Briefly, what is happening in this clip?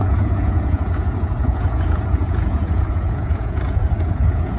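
JCB 3DX backhoe loader's four-cylinder diesel engine running steadily as the machine drives along a dirt track.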